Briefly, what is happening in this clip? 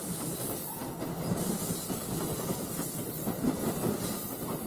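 NJ Transit MultiLevel bilevel passenger cars rolling past at close range: a steady rumble of wheels on rail with clickety-clack, and high-pitched wheel-on-rail noise that comes and goes.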